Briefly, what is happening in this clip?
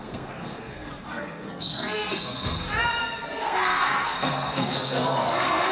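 Basketball bouncing on a hardwood gym floor during play, with shouting voices ringing in the large hall.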